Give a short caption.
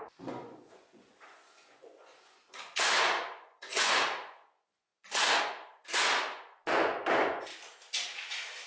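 A hammer driving nails into wood framing: sharp blows in runs of several, with short pauses between the runs.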